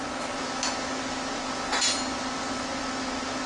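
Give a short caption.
Steady hum with a background hiss, broken by four short metallic clicks and clinks from steel square tubing being set and pressed in place by gloved hands.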